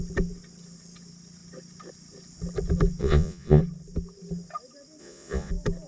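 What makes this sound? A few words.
fish feeding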